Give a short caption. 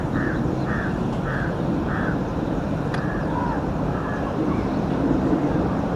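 Crows cawing faintly.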